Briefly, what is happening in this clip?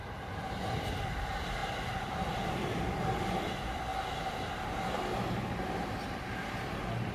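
JR West electric train passing through the station without stopping.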